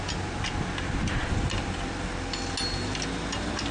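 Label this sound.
hand tool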